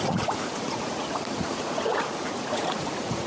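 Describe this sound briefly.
Small waves lapping gently at a sandy lake shore, a steady wash of water sound.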